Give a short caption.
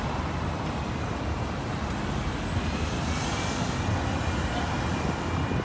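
Street traffic on a city street: a steady hum of car engines and tyres.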